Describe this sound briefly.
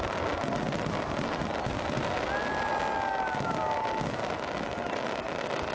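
Aerial fireworks display bursting continuously: a dense, crackling barrage of shell bursts over a low rumble of booms.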